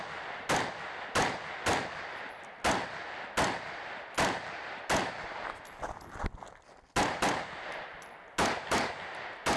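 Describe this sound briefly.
Semi-automatic rifle fired rapidly, dozens of shots, mostly in quick pairs, each with a short echo.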